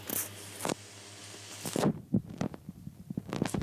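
Rustling, scraping handling noise from the hand-held recording device being moved about, in several short scratchy bursts with a couple of sharp knocks, over a faint steady low hum.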